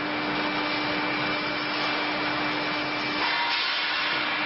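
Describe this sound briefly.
Steady, loud machinery noise of a CNC hydraulic die-forging hammer line with a loading robot.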